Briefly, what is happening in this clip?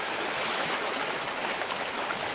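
Shallow rocky stream rushing and splashing over stones: a steady, dense wash of flowing water.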